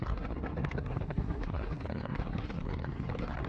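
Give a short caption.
Wind buffeting the microphone on a moving vehicle: a steady, unbroken rumble and rush with the vehicle's running underneath.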